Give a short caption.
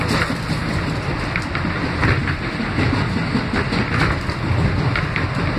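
Interior of a New York City subway R160B car running between stations: steady rumble of wheels on rail, with a few brief clicks and squeaks scattered through it.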